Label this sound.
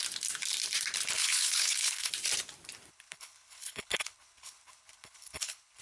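booster pack wrapper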